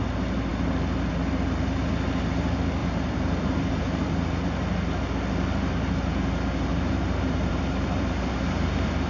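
Steady low drone of a passing LPG tanker's engines and machinery, holding a few steady hum tones, over a constant rushing hiss.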